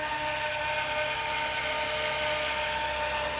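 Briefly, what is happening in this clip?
Radio-controlled 500-size scale MBB Bo 105 helicopter with a four-blade main rotor in flight: a steady whine from the rotor and drive with a noisy rushing underneath, growing louder and fainter several times as it flies nearer and farther.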